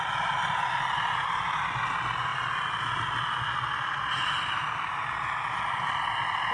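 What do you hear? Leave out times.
HO-scale model train, a diesel locomotive pulling hopper cars, running along the track: a steady whirring noise of motor and wheels.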